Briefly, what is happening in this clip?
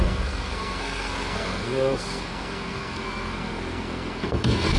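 Car door opening with a click.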